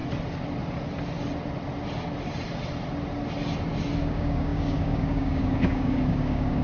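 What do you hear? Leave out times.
A car engine idling steadily, heard from inside the cabin.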